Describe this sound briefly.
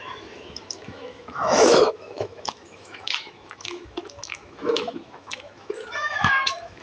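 Close-miked chewing of a mouthful of dal, rice and fried potato, with wet mouth clicks and crunches. Fingers squish through rice and dal on the plate.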